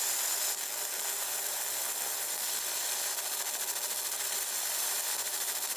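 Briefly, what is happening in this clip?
Fiber laser engraving deep into a metal buckle: a steady hissing crackle as the beam ablates the metal, over a low steady hum, the texture shifting a few times as the beam's pass changes.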